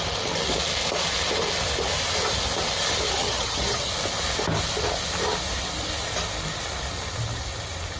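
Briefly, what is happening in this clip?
Spice paste of cumin, green chilli, turmeric and salt sizzling in hot oil in a metal karai, stirred with a metal spatula that scrapes and clicks against the pan several times.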